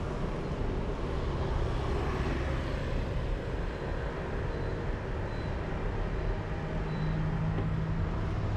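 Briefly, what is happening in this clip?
Downtown street traffic heard from a moving motorcycle: a steady rush of engines and road noise.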